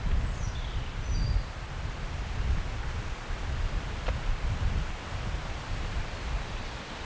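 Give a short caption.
Outdoor woodland ambience.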